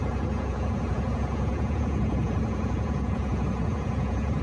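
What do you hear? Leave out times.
A boat engine running steadily, heard from on board as a continuous low drone with a faint steady hum above it.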